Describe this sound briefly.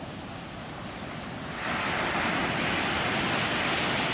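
Ocean surf washing onto a sandy beach: a steady rush of breaking waves, with wind on the microphone.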